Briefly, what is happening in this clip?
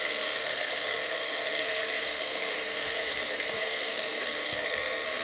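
Cordless drill with a masonry bit boring steadily into a concrete slab, its motor running at a constant pitch throughout.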